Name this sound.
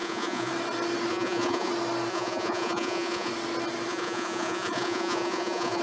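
vacuum cleaner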